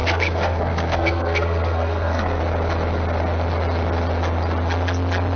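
A 1959 Daimler Ferret armoured scout car's engine and drivetrain, heard from on board, running at a steady low road speed. It is a loud, constant drone, with a few light rattling clicks in the first second and a half.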